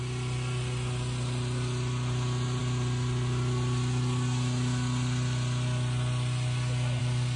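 Petrol-engine inflator fan running steadily, blowing cold air into a hot air balloon envelope laid out on the ground: the cold-inflation stage before the burner is lit.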